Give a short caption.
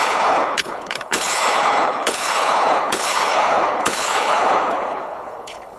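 A Glock 43 9mm pistol being fired, about sixteen shots.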